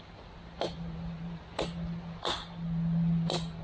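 Small axe chopping side branches off a felled dead tree: five sharp chops, roughly a second apart.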